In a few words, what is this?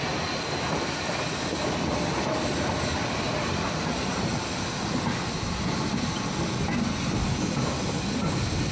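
steam locomotive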